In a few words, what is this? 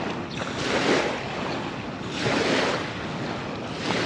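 waves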